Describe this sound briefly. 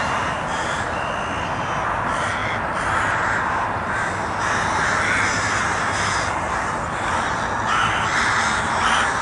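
Many crows cawing at once, a continuous chorus of overlapping caws.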